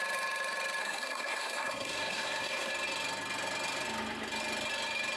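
Bridgeport milling machine running, its cutter taking a shallow pass of a couple thousandths across a transmission bell housing: a steady high whine over dense cutting noise, which changes abruptly about two seconds in.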